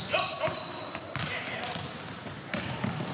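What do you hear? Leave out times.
Basketball being dribbled and bounced on a hardwood gym floor, with sneakers squeaking and players shouting, echoing in a large hall.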